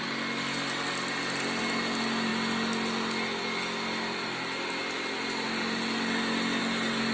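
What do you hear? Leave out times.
Vintage 1979 Hoover U4082 upright vacuum cleaner running steadily on carpet, with a constant motor hum.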